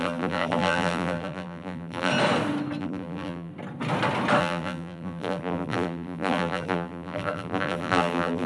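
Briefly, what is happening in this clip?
Hydraulic breaker on a tracked excavator hammering boulders.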